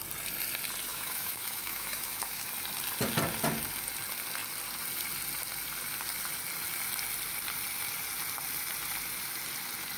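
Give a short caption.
Prawns and onions sizzling as they fry in a pot, with a wooden spoon stirring and scraping through them.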